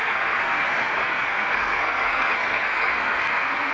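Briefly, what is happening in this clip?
Loud, steady hiss of recording noise, even throughout, with no words or distinct events standing out of it.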